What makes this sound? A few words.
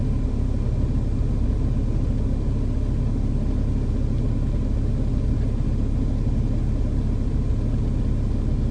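car horn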